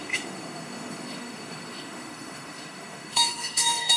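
Doorbell chime, rung by a dog pressing the bell at the front door, sounding in two short ringing pulses near the end.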